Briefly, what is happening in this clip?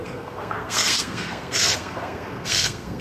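A series of short hissing noises, about seven of them at uneven intervals.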